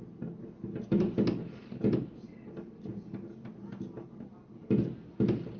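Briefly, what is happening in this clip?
New Year fireworks going off: a string of sharp bangs.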